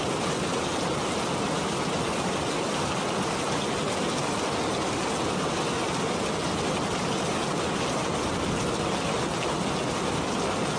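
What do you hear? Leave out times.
Steady rain falling, an even, unbroken wash of sound that holds the same level throughout.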